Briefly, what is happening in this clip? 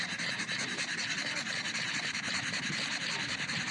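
Pug panting quickly and evenly close to the microphone, a steady run of short breathy strokes.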